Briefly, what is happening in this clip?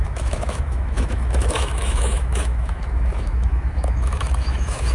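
The knobby tyres of a Cross-RC UC6 scale RC truck crunching and crackling irregularly through crusted snow as it crawls forward, over a steady low rumble.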